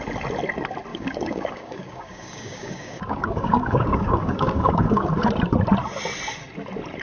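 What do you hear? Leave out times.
Scuba diver breathing underwater through a regulator.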